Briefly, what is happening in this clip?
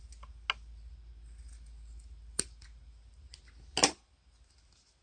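Small clicks and light knocks of a brass kerosene-lamp burner and its flat cotton wick being handled.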